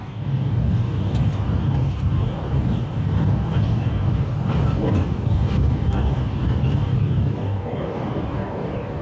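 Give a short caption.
Running noise of an E653-series electric express train heard inside the passenger car: a steady low rumble of wheels on rails.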